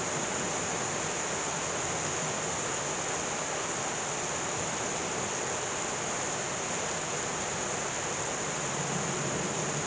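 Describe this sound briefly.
Heavy rain pouring down steadily.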